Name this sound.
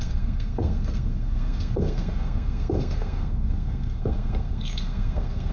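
door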